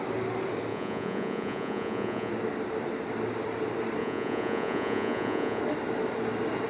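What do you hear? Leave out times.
A JR 205 series electric commuter train moves past along the platform.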